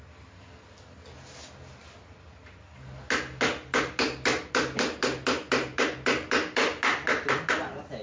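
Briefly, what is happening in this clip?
Hand tool working a bolt on an aluminium CNC carriage.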